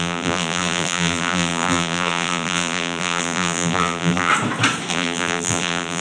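Chocolate Labrador scampering on a hardwood floor: a quick, irregular patter of claws and paws.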